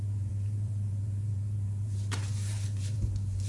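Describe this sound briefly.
Steady low electrical hum.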